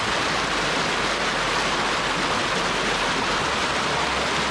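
Shallow river water rushing and splashing over rocks: a steady, even rush.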